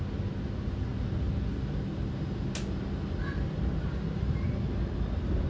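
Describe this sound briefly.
TTC Flexity Outlook streetcar running along the track, heard from inside the car.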